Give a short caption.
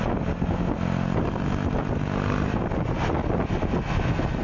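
Motorcycle engine running while cruising at about 40 km/h, with wind rushing over the microphone.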